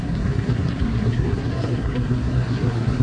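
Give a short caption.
Inflatable dinghy's outboard motor running steadily, mixed with wind on the microphone and choppy water splashing against the hull.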